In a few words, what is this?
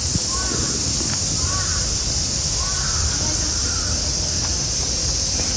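crow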